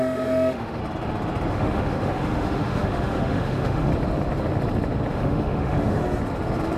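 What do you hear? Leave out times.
KTM 50 SX mini dirt bike's small two-stroke engine running under way, its pitch holding steady.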